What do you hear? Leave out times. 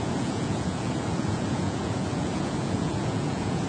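Steady rushing of water pouring out of a dam spillway into the turbulent tailwater below, an even unbroken roar.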